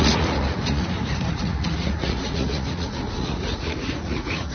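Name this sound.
sanding block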